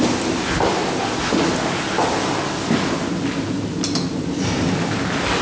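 Footsteps on a hard corridor floor at a walking pace, about one step every 0.7 seconds, growing softer after about three seconds, with a short burst of high clicks about four seconds in.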